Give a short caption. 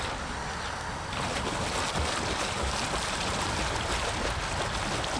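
Lake water sloshing and lapping close by.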